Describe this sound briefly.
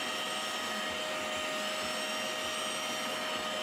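Hoover CleanSlate carpet and upholstery extractor (wet vacuum) switched on: its suction motor spins up and runs with a steady whine.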